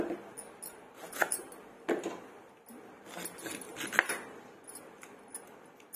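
Raw green mangoes being cut on a hansiya, a curved floor-mounted blade: scattered crisp cuts and knocks of fruit against the blade, mixed with bangles clinking on the moving wrists. The sound cuts out completely for a moment near the end.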